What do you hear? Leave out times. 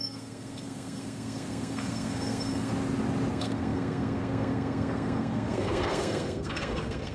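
Tractor diesel engines running steadily as a load of chopped maize is tipped off at a silage clamp, with surges of noise over a held engine note.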